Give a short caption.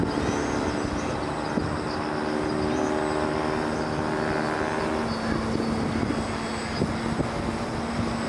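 Electric Pitts Special RC biplane's AXI brushless motor and propeller running in flight: a steady hum of several tones whose pitch shifts a little.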